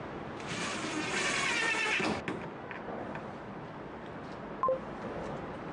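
A power drill runs for about a second and a half, then a single sharp metallic click with a brief ring a few seconds later.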